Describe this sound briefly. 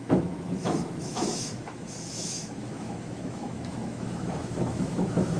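Kintetsu 2610 series resistor-controlled electric train running: wheels clack over rail joints above a steady hum of the traction motors and gearing.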